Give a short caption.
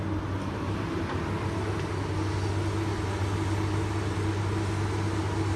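Komatsu PC200 hydraulic excavator's diesel engine running steadily under load as it digs wet mud, with a steady low hum.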